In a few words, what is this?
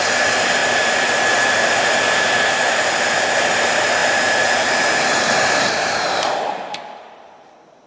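hair dryer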